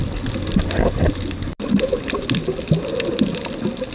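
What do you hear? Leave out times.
Muffled underwater sound picked up by a submerged camera.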